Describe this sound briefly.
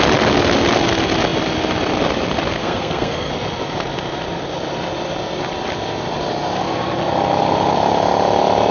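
Aprilia RSV4R's V4 engine accelerating hard through the gears, its pitch climbing and dropping back at each upshift.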